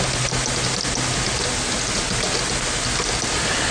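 Computer keyboard typing: a run of quick, irregular key clicks, busiest in the first second or so and more scattered after.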